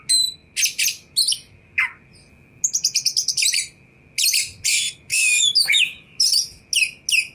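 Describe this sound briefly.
Oriental magpie-robin singing: a fast, varied stream of sharp chirps, whistles and rattling runs, broken by short pauses.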